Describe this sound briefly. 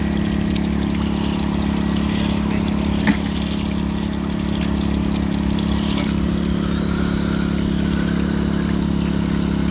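Steady hum of a portable generator running, with water running over a small waterfall underneath.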